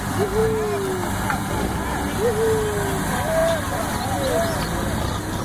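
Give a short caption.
An off-road 4x4's engine running steadily, with people's voices calling out in the background.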